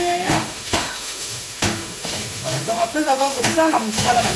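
Kitchen work sounds: a steady hiss with sharp clicks and knocks of utensils and cookware.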